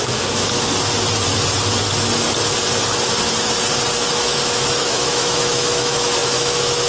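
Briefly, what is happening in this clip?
Steady electrical hum with a faint buzzing tone and hiss, unchanging throughout, with no distinct clicks or events.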